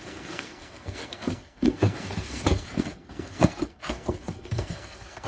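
Packing being pulled out of a cardboard box: plastic wrapping crinkling and polystyrene rubbing against cardboard, in uneven rustles with scattered small knocks and scrapes.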